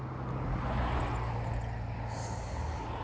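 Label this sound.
vehicle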